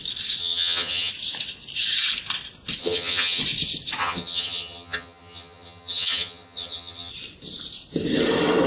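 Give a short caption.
Kraft paper being folded and creased by hand.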